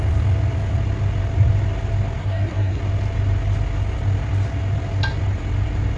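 Steady low hum with a faint steady whine from a portable electric cooktop running under a simmering pan, with a single short click about five seconds in.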